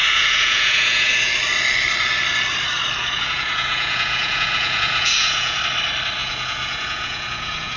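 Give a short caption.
Scale RC semi trucks running, their electric motors and gearboxes giving a whine that rises and falls with speed, with a few short hissing bursts.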